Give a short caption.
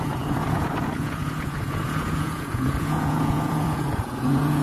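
Speedboat engine running under load while towing, its tone dropping away and climbing again several times as the throttle changes, over the steady hiss of the boat's wake.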